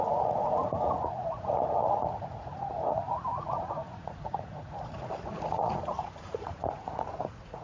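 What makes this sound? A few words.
water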